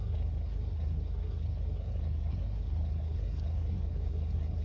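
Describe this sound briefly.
Narrowboat's diesel engine running steadily at low speed while the boat cruises, a constant low throb.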